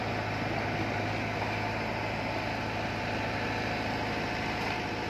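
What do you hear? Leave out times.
Mini excavator's diesel engine running steadily with a deep hum, as the bucket digs into broken concrete and soil, giving a few short knocks.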